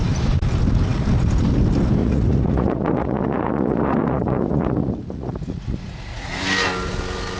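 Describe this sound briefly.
Wind noise on a bicycle-mounted camera's microphone while riding along an asphalt cycle path, mixed with tyre and road rumble.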